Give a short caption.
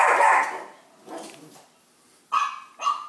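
Pug puppy barking over and over, short high-pitched barks in irregular clusters with brief silent gaps between.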